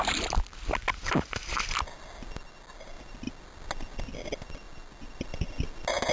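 Water splashing and bubbling around a camera plunged underwater: a quick run of splashy pulses, then a muffled stretch with a few sharp knocks, and a bright rush of water noise near the end.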